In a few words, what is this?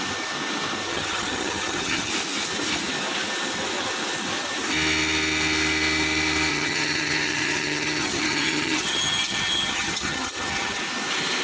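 sewing machine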